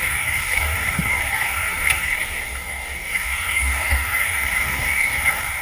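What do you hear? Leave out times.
Water noise heard through a submerged camera: a steady low rumble of moving water with scattered light clicks.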